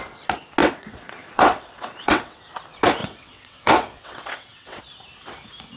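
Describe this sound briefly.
Wooden baton striking the spine of a Cold Steel SR1 Lite folding knife to drive its blade into very hard wood.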